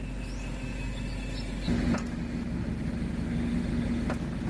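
Excavator diesel engine running steadily. It gets louder about two seconds in, with a few sharp clicks, and drops off abruptly near the end.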